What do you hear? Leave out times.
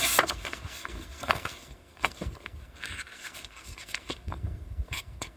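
Paper pages of a paperback comic book being turned and handled: irregular paper swishes and rustles.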